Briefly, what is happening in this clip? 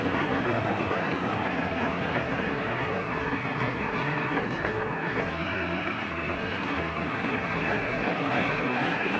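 Motorcycle riding at speed, heard from a camera mounted on the bike.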